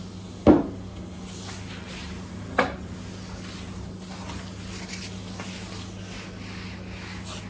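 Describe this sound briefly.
Chicken pieces sizzling in a frying pan, turned with kitchen tongs, a steady frying hiss.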